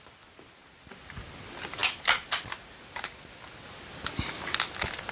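Sharp clicks and taps of hands handling gear: a quick cluster about two seconds in and a few more near the end.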